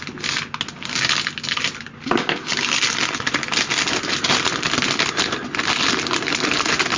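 Clear polythene bag crinkling and rustling as a plastic model-kit sprue is pulled out of it. The crackling gets louder and busier from a little under two and a half seconds in.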